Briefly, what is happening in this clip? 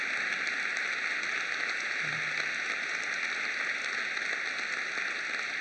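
Large audience applauding in a hall, the applause breaking out suddenly and keeping up at a steady level.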